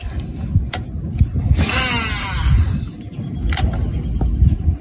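Baitcasting reel clicking sharply twice, with a whirring spin of the spool lasting about a second between the clicks: the spool paying out line on a cast.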